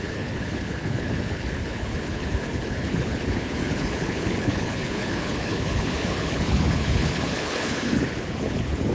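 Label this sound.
ocean waves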